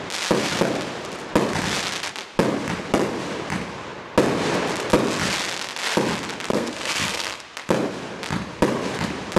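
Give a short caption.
A 30 mm, 120-shot fireworks cake (Chain reaction FC30120-1) firing its shots in a steady sequence.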